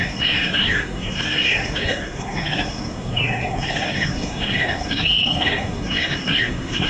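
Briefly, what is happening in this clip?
Bulbuls chirping and calling almost without pause in quick short notes.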